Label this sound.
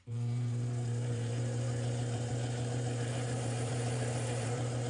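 lathe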